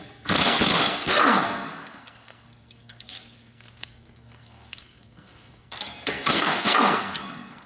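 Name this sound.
impact wrench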